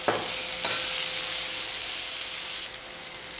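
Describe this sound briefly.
Chopped tomatoes and onions sizzling in hot oil in a non-stick frying pan while a spatula stirs them.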